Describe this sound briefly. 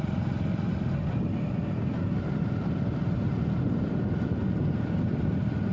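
Motorcycle running steadily while being ridden along a road, its engine a constant low drone.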